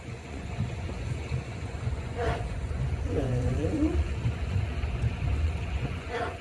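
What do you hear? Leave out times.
A few short, soft voice-like calls, one with a gliding pitch, over a low steady rumble.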